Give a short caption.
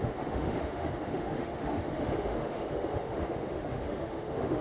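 Steady wash of wind and lapping water at the shoreline, buffeting a phone's microphone.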